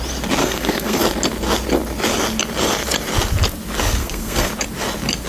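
Chewing and biting a crunchy cracker sandwich biscuit close to the microphone: irregular crisp crunches and clicks throughout.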